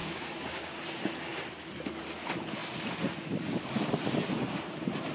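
A boat under way at sea: wind buffeting the microphone and water splashing against the hull, with scattered short knocks and splashes over a steady hum.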